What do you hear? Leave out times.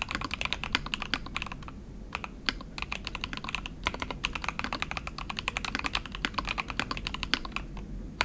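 Continuous typing on a Scarlet TKL mechanical keyboard with Jwick Black linear switches lubed with Krytox, a POM plate in an O-ring mount and PBT keycaps.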